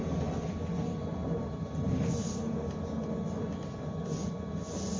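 Cabin noise of a BKM-32102 trolleybus under way: a steady hum and rumble with one constant whine running through it. A few short hisses come about two, four and five seconds in.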